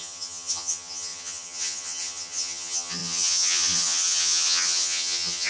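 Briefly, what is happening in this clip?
Spiced eggplant slices shallow-frying in oil on an iron tawa.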